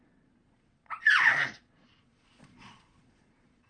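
A six-month-old baby making a pretty funny noise with his voice: one loud, hoarse, breathy burst a little over a second in, then a faint shorter one near three seconds.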